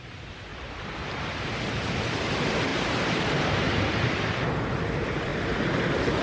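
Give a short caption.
Rough sea surf and breaking waves, a steady rushing hiss.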